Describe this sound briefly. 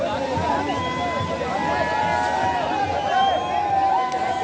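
Ground fountain fireworks spraying sparks, with several sharp cracks scattered through, over the voices of a crowd gathered around them.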